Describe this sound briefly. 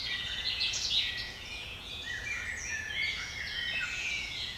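A chorus of several songbirds singing at once in spring woodland: overlapping trills, chirps and whistled phrases that go on without a break.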